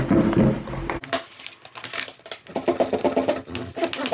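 A stiff mesh-plastic zip file bag crinkling as it is pressed and folded, with a plastic creaser rasping along its crease lines. There is a quieter gap a little past the first second.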